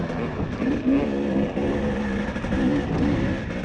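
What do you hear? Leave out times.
Dirt bike engine heard from on the bike, revs rising and falling constantly as the throttle is worked over rough trail.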